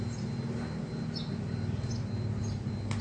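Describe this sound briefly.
A steady low hum.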